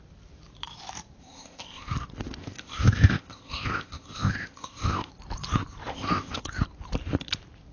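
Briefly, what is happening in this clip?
Close-miked crunching and chewing of frozen Dippin' Dots ice cream beads: irregular crisp crackles and crunches.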